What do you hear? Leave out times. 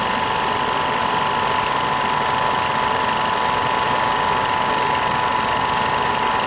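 A small machine running steadily with a fine mechanical clatter.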